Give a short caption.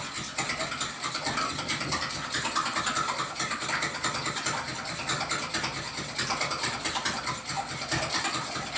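A fork beating an egg mixture in a glass bowl.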